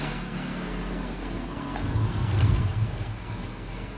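Low steady motor hum that swells into a louder rumble about two seconds in.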